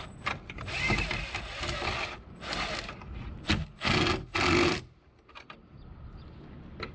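Cordless drill running in several short bursts as it drives a screw to fasten a small L bracket, stopping about five seconds in.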